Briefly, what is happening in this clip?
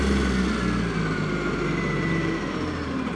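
Diesel engines of side-loading garbage trucks running.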